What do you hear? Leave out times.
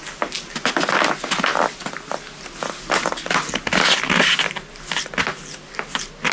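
A cat's paws and claws scraping and crinkling the cardboard pizza boxes it is standing on, in irregular crackly scratches.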